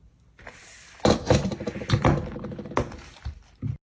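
Rustling and handling of a metal binder ring mechanism and a leather planner binder on a desk, with three sharp knocks, the loudest about a second in and the others about two and three seconds in.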